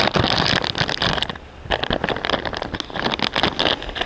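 Footsteps through dry leaves, twigs and brush on a bank: a dense run of crackles and scrapes that pauses briefly about one and a half seconds in.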